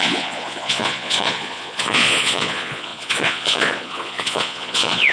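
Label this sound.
water splash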